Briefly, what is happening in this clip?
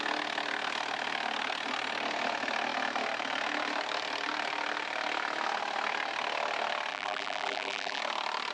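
OXXN OX-8000 8-inch PTO-driven wood chipper chewing through a long tree limb as its power-feed roller pulls the limb into the hopper: a loud, continuous grinding.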